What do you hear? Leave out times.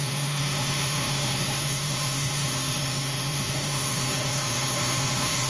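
Oxy-fuel cutting torch hissing steadily as it cuts and blows away the weld holding a steel roller's end plate.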